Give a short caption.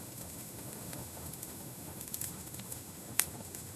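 Log fire in a fireplace crackling: a steady low rumble of flames with irregular sharp pops and snaps.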